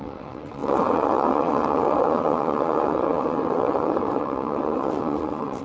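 Paint-pouring spinner turntable spinning under a canvas, making a steady rolling noise that gets louder about a second in and drops off just before the end.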